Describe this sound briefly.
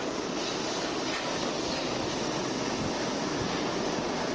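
R42 subway train pulling out of an underground station, a loud steady rush of wheels on rail and running gear, with scattered clicks as the wheels pass rail joints.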